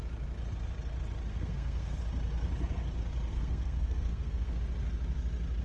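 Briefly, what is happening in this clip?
Jeep engine running at low revs while crawling over a rough 4x4 trail.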